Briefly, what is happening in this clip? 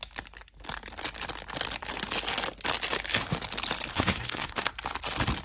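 Hands tearing open and crinkling a clear plastic wrapper off a bar of soap. The wrapper crackles in loud bouts.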